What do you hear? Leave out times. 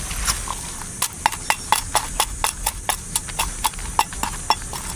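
Steel cleaver scraping the scales off a large fish.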